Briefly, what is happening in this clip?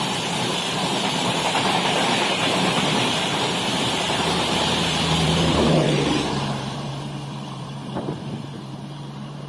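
Humsafar Express passenger train running through a station at speed.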